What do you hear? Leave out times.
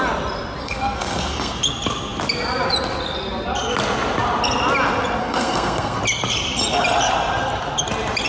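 Badminton doubles rally in a large echoing sports hall.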